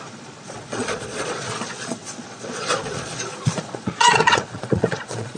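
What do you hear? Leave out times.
Dry straw bedding rustling and crackling as it is gathered up by hand, in short scratchy bursts.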